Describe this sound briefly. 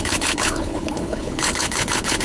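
A camera shutter firing in continuous bursts.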